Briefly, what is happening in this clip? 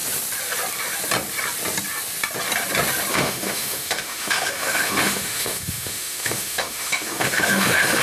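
Still-moist wild mushrooms sizzling in oil in a stainless steel sauté pan on a gas burner as their liquid cooks off.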